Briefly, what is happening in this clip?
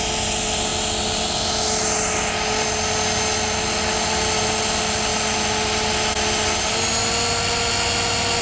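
Electric Blade 450 RC helicopter's motor and rotor.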